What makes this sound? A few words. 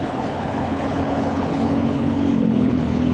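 motor vehicle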